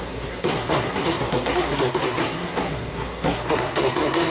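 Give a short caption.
Two metal spatulas chopping and tapping against the steel cold plate of a rolled ice cream station, mashing the freezing ice cream base.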